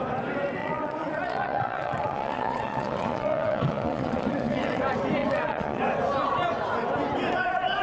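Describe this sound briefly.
Footballers' voices calling across an indoor pitch, with the sharp thuds of a football being kicked and bouncing now and then.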